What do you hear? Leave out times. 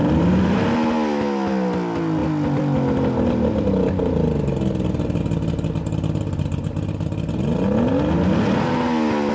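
2001 Mercury 50 hp two-stroke outboard motor running at idle.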